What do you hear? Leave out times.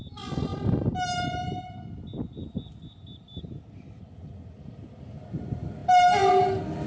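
ONCF passenger train hauled by electric locomotive E-1454 sounding its horn as a greeting.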